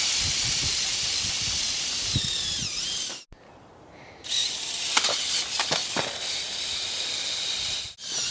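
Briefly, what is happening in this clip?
Lego Power Functions RC motors driving a Lego crawler truck: a high electric whine that wavers up and down in pitch as the throttle changes. It stops and restarts several times.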